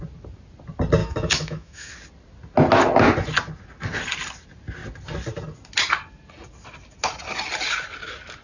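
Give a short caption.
Hands handling card stock and craft tools on a tabletop: a string of separate knocks and clacks from a clear acrylic stamp block and a plastic paper punch being set down and picked up, with card rustling and sliding between them.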